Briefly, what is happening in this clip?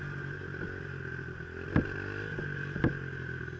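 Dirt bike engine running under way on a trail, its pitch rising and falling as the throttle opens and closes, with frequent sharp knocks and clatter.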